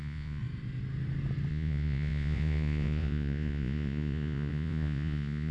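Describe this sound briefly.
A column of motorcycles riding past one after another, engines revving up in rising sweeps as each rider accelerates through the gears.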